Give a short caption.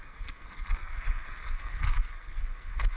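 Mountain bike riding fast down a rough forest singletrack: a steady low rumble of tyres and wind with frequent sharp clatters and knocks as the bike rattles over roots and stones.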